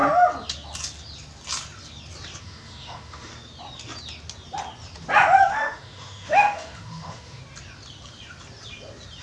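Chickens calling in the background: three loud calls that fall in pitch, one right at the start and two more around five and a half and six and a half seconds in. Between them are small faint clicks and crunches from eating.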